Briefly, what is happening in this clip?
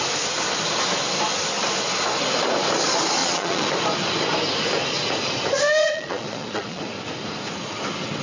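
SR Merchant Navy Class steam locomotive No. 35028 Clan Line passing close by with its coaches: steam hissing over the running of wheels on the rails.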